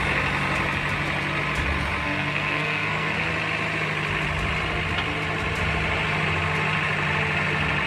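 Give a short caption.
Diesel engine of a backhoe loader running steadily with an even hum while its arm digs into landslide mud and debris.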